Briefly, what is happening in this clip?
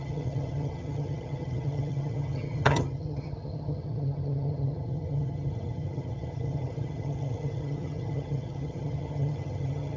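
A steady low motor hum.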